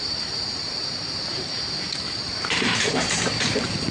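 Steady high-pitched trill of crickets in the background, with a single click about halfway through and a short spell of rustling and light knocks near the end.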